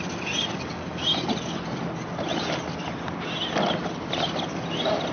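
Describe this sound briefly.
Radio-controlled monster truck motors whining high in short spurts as the trucks are driven.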